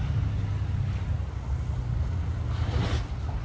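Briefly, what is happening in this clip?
Low, steady rumble of a high-speed catamaran ferry's diesel engines and waterjets as it pulls away from the berth.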